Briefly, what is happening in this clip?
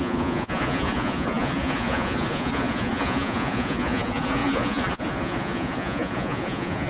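Hot-spring water flowing steadily into an outdoor rock-lined bath, a constant rush and trickle of water.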